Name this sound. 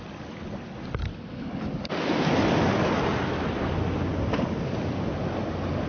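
ocean waves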